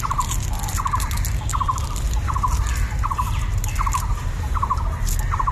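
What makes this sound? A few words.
bird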